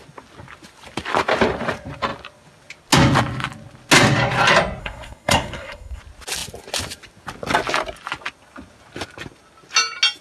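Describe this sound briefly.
Steel weight-distribution hitch spring bars and their chains being handled: a series of irregular hard metal clanks.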